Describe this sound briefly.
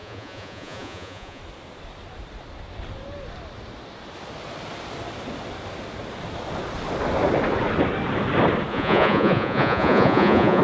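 Surf and wind on the microphone.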